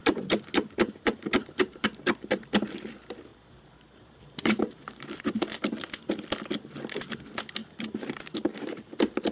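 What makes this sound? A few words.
slime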